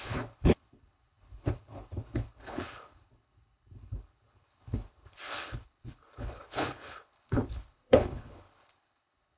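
Hand carving tool cutting into wood in short, irregular scraping strokes, with light knocks from handling the work. The cutting stops about eight and a half seconds in.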